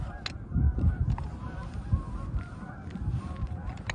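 Geese honking repeatedly, short calls one after another, with a few sharp crackles from a wood campfire and the rustle of a nylon stuff sack being handled.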